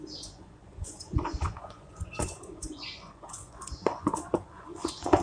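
Vegetables handled in a plastic bowl: cucumbers knocking and rubbing against the bowl and each other, a run of light clicks and knocks from about a second in.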